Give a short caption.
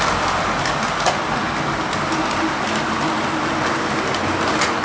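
OO-gauge model locomotive, an Accurascale Deltic, running on the layout's track into the station: a steady rumble of wheels on rail with scattered small clicks.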